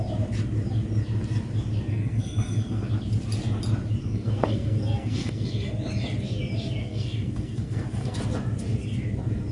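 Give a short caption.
A steady low hum with a fast flutter, under faint rubbing and scattered light taps of a hand working flour in a plastic bowl.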